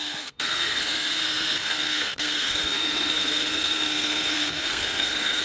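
Cordless drill running with a steady whine as it bores a pilot hole straight down into a sailboat's toe rail with a fine-pointed bit. It stops for an instant just under half a second in and dips briefly about two seconds in, then runs on steadily.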